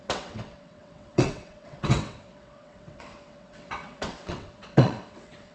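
Someone rummaging at a drawer cabinet: a run of about six sharp knocks and clatters, spaced irregularly, over a faint steady whine.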